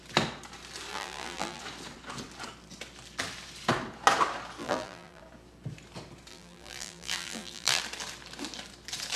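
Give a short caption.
Foil wrappers of Topps Chrome football card packs crinkling and rustling in irregular bursts as the packs are taken out of the box, handled and torn open.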